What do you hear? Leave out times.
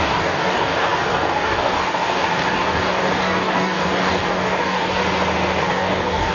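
Diesel engine of a 550 hp Versatile DeltaTrack tractor running steadily under load while pulling a 12-bottom plow, a constant low hum with no change in pace.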